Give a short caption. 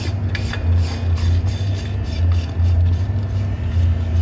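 Anodized aluminium bladder cylinder being screwed by hand onto a WP shock's upper mount, its Loctite-coated threads rubbing lightly.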